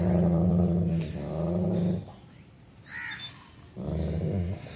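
Pakistani bully dog growling: three long, low, steady growls, the first two back to back and a shorter third one about four seconds in.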